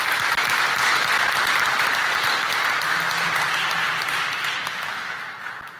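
Congregation applauding, many hands clapping together, the clapping dying away over the last second or so.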